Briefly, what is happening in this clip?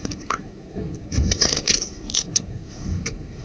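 Peeled raw onions being cut with a knife.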